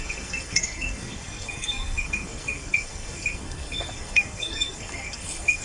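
Small bells on grazing cattle tinkling faintly and irregularly, a scatter of short high chime-like notes.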